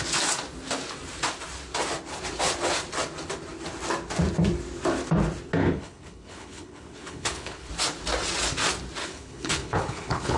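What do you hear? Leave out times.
Stiff-bristled floor brush scrubbing a wet, soapy tiled floor in repeated strokes, with a few sharper knocks now and then.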